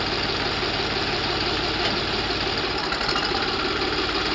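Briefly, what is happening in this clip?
New Holland 3630 tractor's three-cylinder diesel engine running through its modified silencer.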